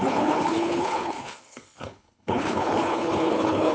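Electric blender pureeing chopped chicken sausages with eggs and wholemeal flour into a thick paste, run in bursts: one long run, a short blip about two seconds in, then another long run.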